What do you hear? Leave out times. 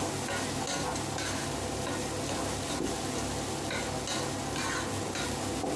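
Fried tofu and tomato sizzling in a nonstick pot while a wooden spoon stirs them, with irregular knocks and scrapes of the spoon against the pot.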